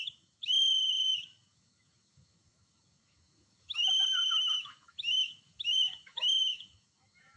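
Scout whistle blown in Morse code, each blast one steady high tone: a short blast then a long one (the letter A), then after a pause a long blast followed by three short ones (the letter B).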